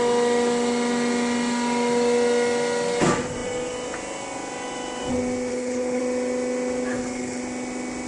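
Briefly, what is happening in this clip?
Durma HAP 2580 CNC hydraulic press brake cycling empty in automatic: the hydraulic pump's steady hum changes pitch and loudness as the ram goes through its stroke and holds at full pressure.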